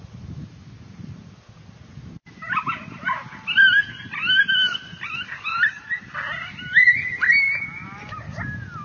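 Coyote hybrids yipping and howling high-pitched, a rapid run of short rising and falling yelps starting about two and a half seconds in, ending in one long howl that slides down and holds near the end.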